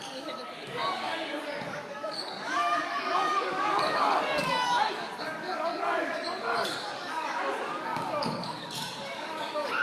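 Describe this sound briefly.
Basketball bouncing on a hardwood gym court during play, amid shouting voices from players and spectators, echoing in the large gym.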